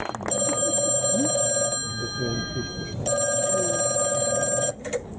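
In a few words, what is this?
bell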